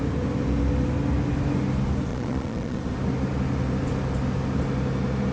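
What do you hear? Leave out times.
Diesel engine and drivetrain of a 2004 city bus heard from inside the passenger cabin while under way, a steady low hum with road noise.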